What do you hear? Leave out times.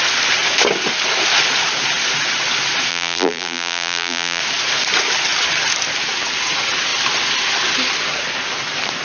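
Steady rushing of a rocky stream and its small cascade, with a few splashes and knocks as dogs move through the shallow water.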